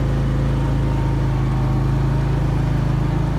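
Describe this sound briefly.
John Deere 584 riding mower's engine running steadily while it carries a working 25-gallon boom sprayer.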